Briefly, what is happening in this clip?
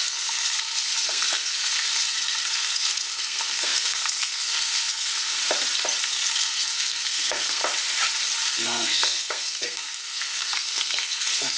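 Chopped red onions sizzling steadily in a frying pan as they sweat, with irregular knocks of a knife cutting bacon on a wooden chopping board.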